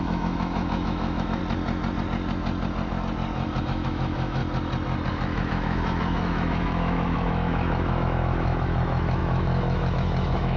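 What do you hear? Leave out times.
Romet Komar 2352 moped's small two-stroke engine running on a freshly fitted Almot replacement cylinder, idling steadily.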